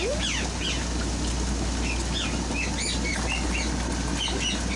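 Small birds chirping, many quick high chirps one after another, over a steady low hum.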